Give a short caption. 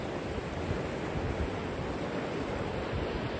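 Ocean surf breaking offshore and washing in over a shallow rocky shore: a continuous rushing wash that swells and eases in slow surges.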